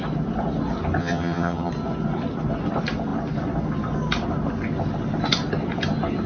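Close-miked eating sounds: scattered small clicks and soft wet mouth noises as a metal spoon cuts into steak on a plate, over a low steady hum.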